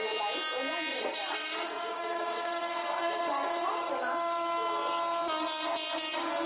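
Air horn of a WAP-4 electric locomotive sounding one long, steady blast as the express runs through the station at speed, with a brief rattle of wheels on the rails about five and a half seconds in.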